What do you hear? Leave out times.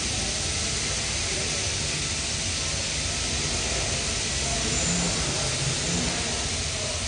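Steady hissing noise over a low rumble.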